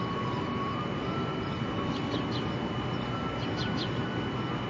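Steady outdoor street noise, with a few faint bird chirps now and then.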